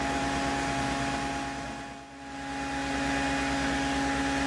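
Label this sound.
table saw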